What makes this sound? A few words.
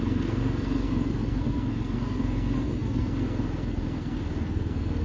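motorcycle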